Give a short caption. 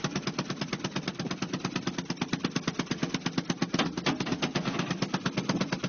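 A 3 hp Atlantic single-cylinder make-and-break marine engine running steadily, driving the boat along. It fires in a fast, even train of sharp putt-putt pops.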